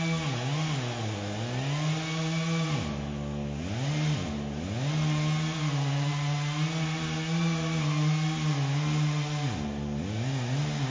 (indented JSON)
{
  "title": "berlin, gropiushaus - wood cutting",
  "date": "2011-08-03 17:45:00",
  "description": "worker cutting wood in the inner yard of gropiushaus, berlin",
  "latitude": "52.43",
  "longitude": "13.47",
  "altitude": "47",
  "timezone": "Europe/Berlin"
}